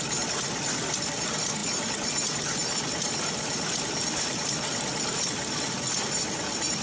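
Small Yanmar marine diesel engine running steadily.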